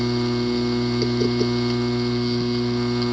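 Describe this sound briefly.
Two recordings of a failing hard disk drive with a physically damaged disk assembly. The first is a loud, steady buzzing hum with a few sharp clicks.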